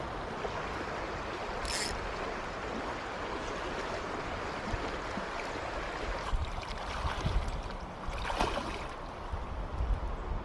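Flowing river water: a steady rush of current, with low uneven rumbles on the microphone in the second half.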